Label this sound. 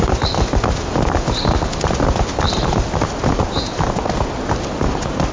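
footsteps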